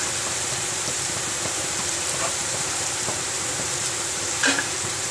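Gulgule (wheat-flour and jaggery fritters) deep-frying in hot oil in a kadhai, a steady sizzle, with one sharp click about three-quarters of the way through.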